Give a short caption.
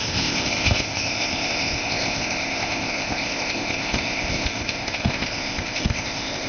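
Electric arc welding a vertical (3F) fillet test weld on steel plate: a steady crackling hiss from the arc, with a low steady hum underneath.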